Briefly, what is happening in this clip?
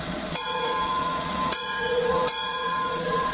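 Steam hissing from the Dixiana Shay geared steam locomotive.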